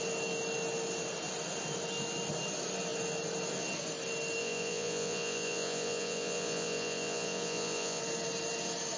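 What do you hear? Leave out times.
Shop vac running steadily, its hose nozzle sucking at laundry hanging on a drying rack, with air rushing and fabric rubbing at the nozzle over a steady motor whine.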